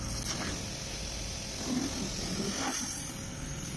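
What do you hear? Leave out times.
Pressure washer running, its water jet spraying a steady hiss onto removed engine parts: the cylinder block, oil pan and intake manifold.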